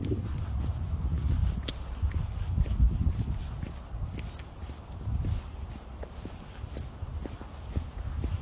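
Footsteps of a person and a dog walking, on grass and then on an asphalt path: soft, irregular low thuds with faint light clicks.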